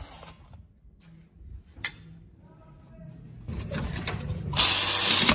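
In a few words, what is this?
power tool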